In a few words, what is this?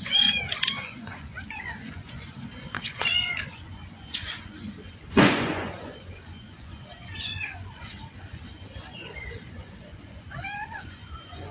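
kitten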